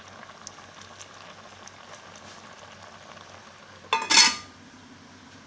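Chicken curry simmering in an aluminium pot, with faint bubbling. About four seconds in, the pot's aluminium lid is set on with a loud metal clatter that rings briefly.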